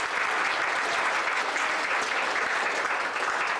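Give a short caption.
Audience applauding.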